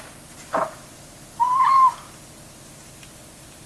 Ave, Queens, NY, USA - Brief meeting between a house cat and two crows
A brief encounter between my cat and two crows perched on the pole next to the window.
United States of America, 3 November 2020, ~07:00